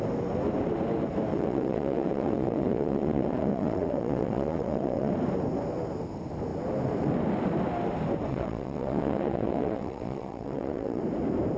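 Wind buffeting the microphone of a handheld action camera during a tandem paraglider flight: a loud, steady rumble.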